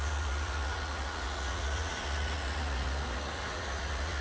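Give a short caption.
Ariens Mammoth's engine running steadily with a whine as it pushes wet snow with its V-plow.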